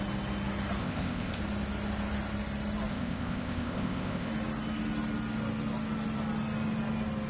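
Alexander Dennis Enviro 300 bus on a MAN chassis: its MAN diesel engine and cooling fan running with a steady, unchanging drone. The uploader describes the bus as poorly sounding.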